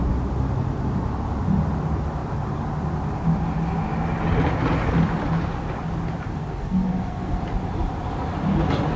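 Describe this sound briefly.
Road-racing bicycles of a peloton going by on brick pavers, a rush of tyres and freewheels, with a low rumble of wind on the microphone.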